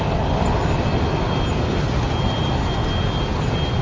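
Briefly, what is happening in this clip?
Boeing 787-9 Dreamliner's jet engines heard from the ground as it banks overhead: a steady rumble with a faint high whine above it.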